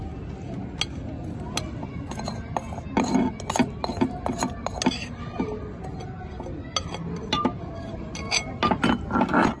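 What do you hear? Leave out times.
A spoon scraping a serving dish and clinking against a glass jar as garlic pickle is spooned in and packed down.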